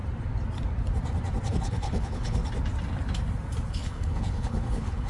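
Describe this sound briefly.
A coin-shaped scratcher rubbed across a scratch-off lottery ticket, scraping off the latex coating in short, irregular strokes. A steady low rumble sits underneath.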